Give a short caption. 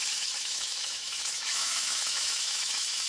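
Fish steaks sizzling loudly in hot oil in a wok.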